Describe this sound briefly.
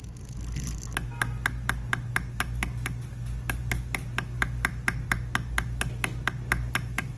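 Jeweller's hammer handpiece tapping its setting tip against a gold pendant during diamond pavé setting.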